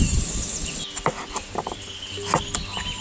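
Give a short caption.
Kitchen knife slicing through a cucumber and knocking on a wooden chopping board.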